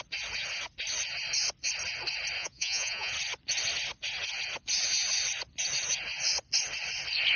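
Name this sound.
coucal chick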